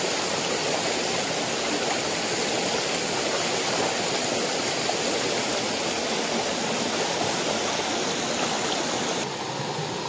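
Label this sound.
stream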